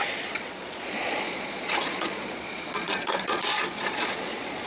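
Light clicks and taps of a factory intake gasket being handled and fitted against the ports of a cast aluminum intake manifold, bunched about three to four seconds in.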